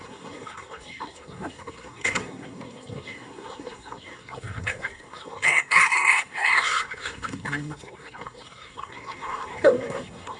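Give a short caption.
Chickens clucking around a pack of feeding dogs.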